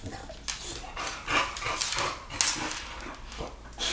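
A boxer dog dropping to the floor and lying on its side on ceramic tile: a string of short, irregular scuffs and clicks from its claws and body on the tiles, mixed with breathy dog sounds.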